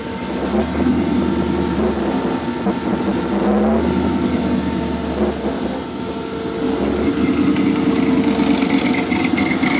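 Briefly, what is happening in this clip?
1965 Chevy pickup truck's engine running steadily, with only small swells in loudness and no hard revs.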